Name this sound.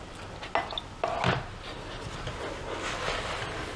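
refrigerator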